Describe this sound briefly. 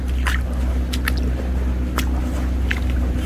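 Footsteps and stones on a wet, rocky tidal flat.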